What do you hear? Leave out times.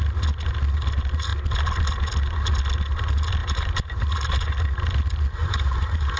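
Wind and road rumble on a bike-mounted camera's microphone as a mountain bike rolls down a gravel track.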